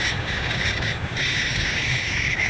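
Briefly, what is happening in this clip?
Powerboat running at speed: a steady engine drone under the rush of its churning wake, with wind buffeting the microphone.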